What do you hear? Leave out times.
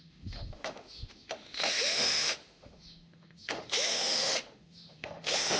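Bosch cordless drill/driver run in a dozen or so short bursts, backing out the housing screws of a power drill; within each burst the motor's whine rises as it spins up and falls as it stops.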